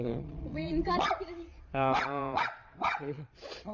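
A dog barking several times in short calls.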